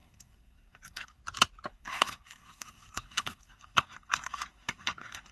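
Paper banknotes and a clear plastic cash-envelope sleeve being handled: light rustling and crinkling with scattered small clicks.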